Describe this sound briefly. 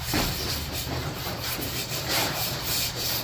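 A bare hand rubbing butcher's block oil into a wooden axe handle and over the axe head: soft, continuous back-and-forth rubbing strokes.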